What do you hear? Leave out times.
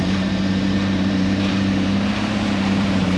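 Heavy diesel engine running steadily while a dump truck tips a load of sand, its pitch dipping briefly a few times.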